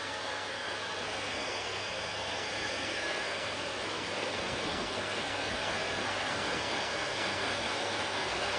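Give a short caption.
Hand-held hair dryer blowing steadily.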